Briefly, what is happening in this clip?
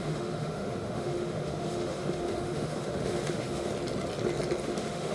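Cosori glass electric kettle heating water: a steady low rumble as the water nears the boil.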